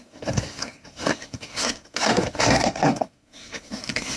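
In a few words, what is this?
plastic packaging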